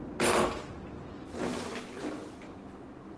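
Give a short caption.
Dishes, cups and cutlery being gathered and handled in a kitchen: scattered clinks and knocks.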